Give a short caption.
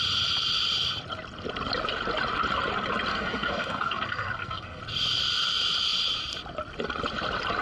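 Diver breathing through an open-circuit scuba regulator underwater.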